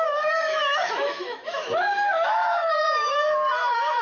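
Women wailing aloud in long, drawn-out cries, several voices overlapping and rising and falling in pitch, with a brief break just before two seconds in.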